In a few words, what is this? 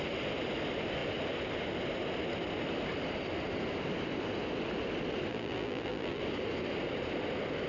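river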